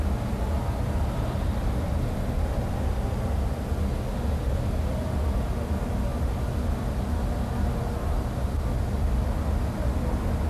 Listening to the city from the 16th floor of Anstey’s building, Saturday night…
from the playlist: Seven City Soundscapes:
Johannesburg, South Africa, 13 March 2011